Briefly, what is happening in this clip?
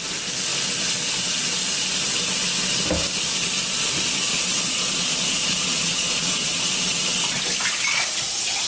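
Kitchen tap running steadily into a stainless steel sink while dishes are washed by hand, with a few light knocks of dishes and utensils.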